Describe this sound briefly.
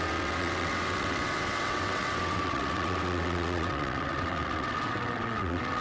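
Suzuki Hayabusa 1300 inline-four motorcycle engine with an Akrapovic exhaust, powering a race car at speed on track. It is loud throughout, its revs falling under braking and climbing again through the gears several times.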